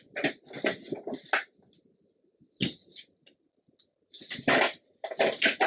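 Sheets of old vintage paper rustling and sliding as they are lifted and laid down by hand, in short crackly bursts with a brief quiet pause partway through.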